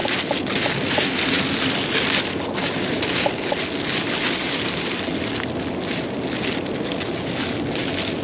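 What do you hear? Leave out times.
Thin black plastic trash bags crinkling and rustling steadily as hands pull them open and rummage through them.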